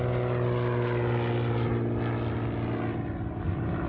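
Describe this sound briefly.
A Cirrus single-engine propeller plane passes at speed along the runway.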